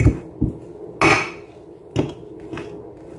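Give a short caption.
Fork clinking and scraping against a bowl while stirring a crumbly cheese filling: irregular sharp clicks and knocks.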